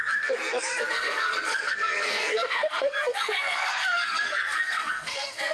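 A small child laughing and giggling without a break, in high-pitched bursts.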